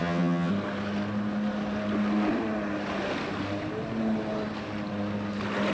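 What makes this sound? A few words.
boat engine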